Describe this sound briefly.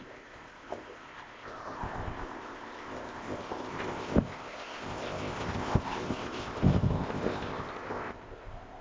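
Rushing river water around a canoe, with wind on the microphone.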